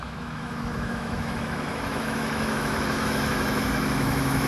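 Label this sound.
truck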